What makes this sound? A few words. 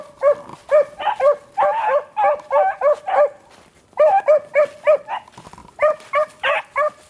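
beagle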